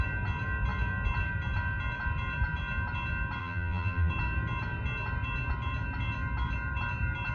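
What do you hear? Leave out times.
Railroad crossing bells ringing continuously with a rapid, even beat, their steady high tones over a low rumble.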